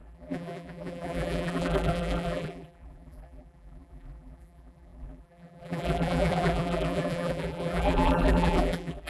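Electric sewing machine stitching in two runs, one of about two seconds and a longer one of about three seconds, its motor whine rising and falling in pitch as it speeds up and slows down.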